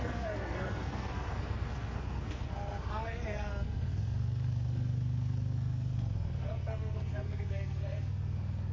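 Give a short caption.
Harley-Davidson touring motorcycle's V-twin engine running at highway speed, heard from the rider's seat with wind rush.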